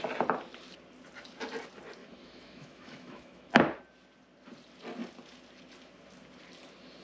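Hands working ground beef in a bowl, handling and shaping it into patties with soft wet squishing and light knocks against the bowl. A single sharp click or knock a little under 4 s in.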